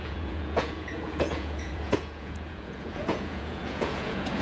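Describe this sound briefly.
Passenger coaches rolling through station yard tracks, the wheels clacking over rail joints and points in irregular clicks above a steady low rumble.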